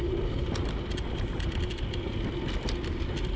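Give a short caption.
Wind buffeting the microphone and road noise during a bicycle ride, with a steady hum underneath and scattered sharp clicks.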